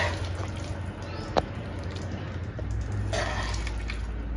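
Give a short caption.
Spoon scooping thick chicken curry out of a nonstick pan and dropping it into a bowl: a few short wet plops and scrapes.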